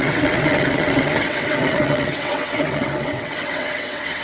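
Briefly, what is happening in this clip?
A hydro jetter's high-pressure water jet blasting through a clogged drain line, water rushing and spraying as it flushes out a blockage of food waste and roots, over the steady running of the jetter's engine.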